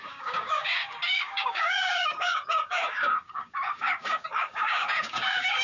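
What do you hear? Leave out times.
A flock of desi Sonali chickens clucking and calling over one another.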